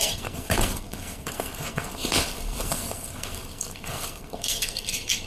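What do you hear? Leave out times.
Goods and packaging being handled while a box is unpacked: scattered knocks and clinks of items set down and moved.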